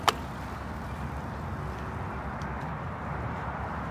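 Steady outdoor background noise, a low rumble with a hiss over it, with one sharp click just after the start.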